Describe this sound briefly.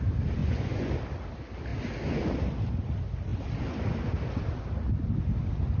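Wind buffeting the phone's microphone as a heavy low rumble, over small waves washing onto a sandy shore in swelling surges.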